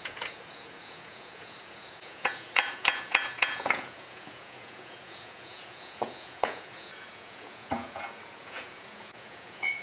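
Steel engine parts and a wrench clinking and clanking against a generator's cast-iron engine block as the crankshaft and bearing caps are taken out: a quick run of about six sharp clinks around two to four seconds in, then single knocks spread over the rest.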